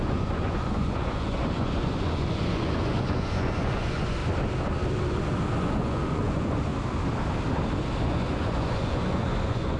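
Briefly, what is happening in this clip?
Steady wind noise rushing over a GoPro microphone on a moving mountain bike.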